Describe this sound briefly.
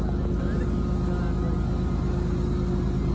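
Diesel locomotives idling: a steady low hum made of several held tones.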